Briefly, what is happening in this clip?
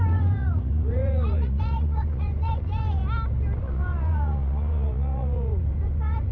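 Honda Talon side-by-side's parallel-twin engine running under way, its revs rising and falling several times as it is driven.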